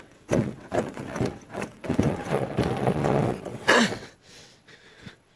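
A run of knocks and thumps, then a denser stretch of scraping and rustling, ending with one loud sharp sound about three and a half seconds in.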